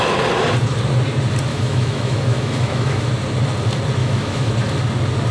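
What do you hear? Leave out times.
Commercial wok burner running under a wok of boiling vegetable soup broth, with a metal ladle stirring and knocking against the wok.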